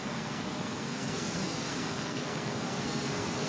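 Steady outdoor background noise, an even rushing hiss with no distinct events.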